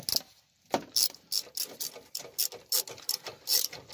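Socket ratchet on an extension clicking in quick runs, about five clicks a second, as it backs out the 8 mm bolts holding a Prius hybrid battery computer. The bolts are coming loose.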